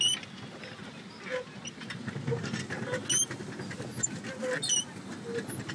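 A small boat's moving parts creak and squeak in a loose, repeating rhythm as it is propelled across the water, with a low rumble of water and hull noise underneath.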